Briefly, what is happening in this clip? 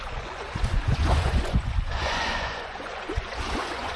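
Small waves lapping and washing onto a sandy riverbank in a steady hiss, with a few low rumbling bumps at times.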